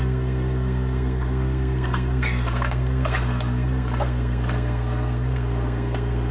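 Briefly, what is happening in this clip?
Bobcat E20 mini excavator's diesel engine running steadily as it digs a trench in hard dirt. Sharp knocks and clanks of the bucket are scattered through.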